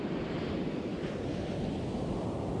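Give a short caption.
Surf breaking on a sandy beach, a steady wash that swells a little now and then, with wind buffeting the microphone.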